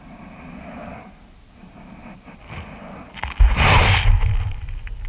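Coarse sand scooped and brushed by hand right beside the microphone: a loud scraping rush with a deep rumble about three and a half seconds in that tails off over the next second or so, after softer rushing sounds.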